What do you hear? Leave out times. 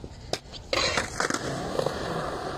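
Skateboard on concrete.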